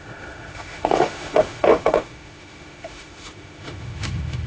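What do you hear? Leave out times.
Short handling clicks and knocks.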